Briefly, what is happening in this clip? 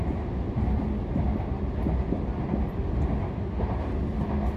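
Steady low rumble of a moving passenger train heard from inside the carriage.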